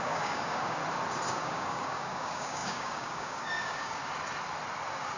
Fonsorbes, France - Garden sounds in peri-urban areas
Between road and gardens the sounds of my district in the twilight